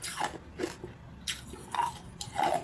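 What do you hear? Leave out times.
Hard ice cubes dusted with matcha powder being bitten and chewed close to the microphone.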